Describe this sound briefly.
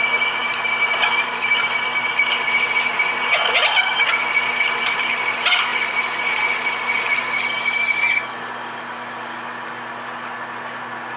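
PM1660 manual engine lathe running with a steady hum while a 1 3/16-inch high-speed-steel drill bores 6061 aluminum.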